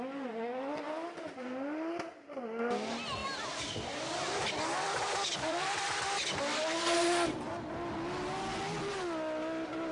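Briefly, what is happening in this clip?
Audi Sport quattro S1 rally car's turbocharged five-cylinder engine, revved hard and rising and falling in pitch through repeated gear changes.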